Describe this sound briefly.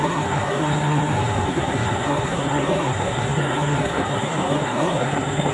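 Steady machine noise: a constant drone with a few fixed hum tones in it, unchanging throughout.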